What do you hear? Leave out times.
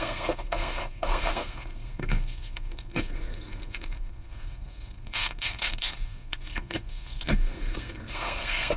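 Flat bristle paintbrush stroked repeatedly over a paper journal page, laying down paint in a scratchy rubbing sound. A couple of sharp taps stand out.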